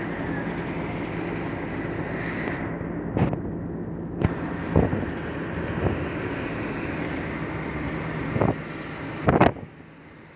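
Vehicle cab noise at highway speed: a steady engine hum and road rumble, broken by about seven short, sharp knocks through the middle. The noise drops noticeably about nine and a half seconds in.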